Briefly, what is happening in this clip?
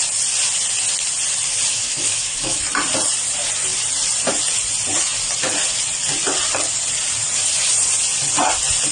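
Fried rice with long beans and egg sizzling in a frying pan, with a spatula scraping and tapping the pan as it is stirred.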